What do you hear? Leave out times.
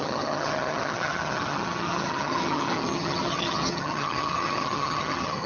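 Sur-Ron X electric dirt bike under way: the whine of its motor and chain drive rises and falls in pitch with speed, over wind and tyre noise.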